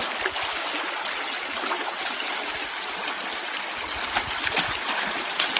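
Fast river water rushing and churning around a wading angler's legs, a steady noise with a few short sharp sounds near the middle and end.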